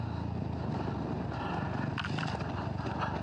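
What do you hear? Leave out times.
Dirt bike engine running under way on a trail.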